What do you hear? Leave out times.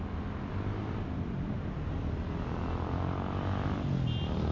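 Steady city road traffic: motorbikes, scooters and cars passing close by, a continuous rumble of small engines and tyres on asphalt.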